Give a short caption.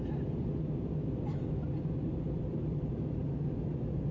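Steady low drone inside the cabin of an Airbus A321 airliner: engine and air noise.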